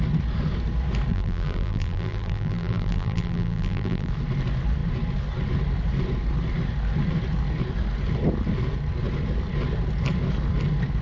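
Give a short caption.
Steady low rumble and wind noise from a bicycle-mounted microphone on a road bike climbing a steep mountain road.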